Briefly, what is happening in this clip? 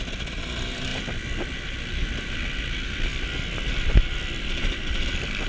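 Off-road racing motorcycle engine running hard, its pitch rising and falling as the throttle is worked, with wind noise and rattling clatter.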